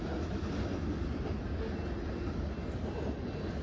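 Freight train of centerbeam flatcars loaded with lumber rolling past: a steady rumble of wheels on rail.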